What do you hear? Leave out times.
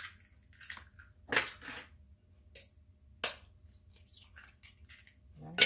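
Eggs being cracked on the rim of a glass bowl: sharp taps and clinks scattered through.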